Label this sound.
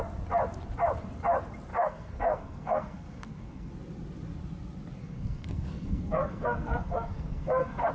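dog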